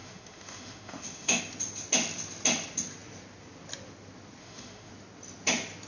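Sharp plastic clicks and clacks from a handheld cable tool marked CC-10 as its halves are pressed shut around a cable and its handles are gripped: a quick run of about four clicks from about one and a half seconds in, and one more loud click about five and a half seconds in.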